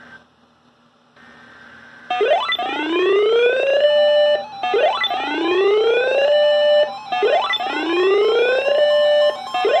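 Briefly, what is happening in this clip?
Weather radio alert.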